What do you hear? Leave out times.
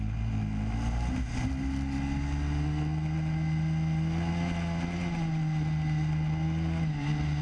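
Racing kart engines at race speed, their pitch rising as they accelerate and dropping as they lift off for corners.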